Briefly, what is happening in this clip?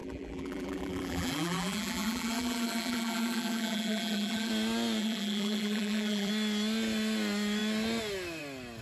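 Two-stroke chainsaw bucking a large oak log. The engine note dips and recovers repeatedly as it loads up in the cut.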